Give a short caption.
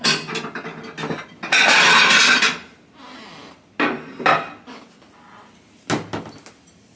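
Dishes clattering as plates and bowls are taken down from a kitchen cabinet and set on the counter: a string of sharp knocks and clinks.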